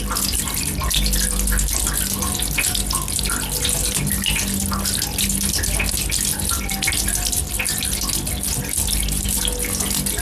Gießen, Deutschland - Regenrinne Floristenzelt
Early evening, a rainy day. Next to the florist's tent, water trickles from a drain. Recorded with a zoomH4N
Giessen, Germany